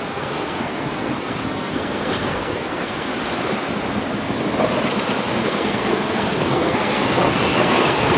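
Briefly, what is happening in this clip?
Rough ocean surf and breaking waves with wind buffeting the microphone.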